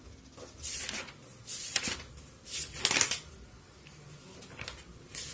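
A handful of short rustling, scraping noises of paper being handled, the loudest about two and a half seconds in.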